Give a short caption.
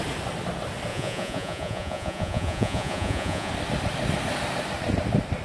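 Small waves washing onto a sandy beach, a steady surf, with wind buffeting the microphone in gusts.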